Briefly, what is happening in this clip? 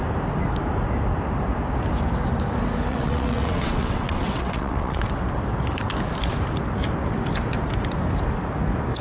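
Wind buffeting the microphone, a steady low rush, with scattered short clicks and taps throughout.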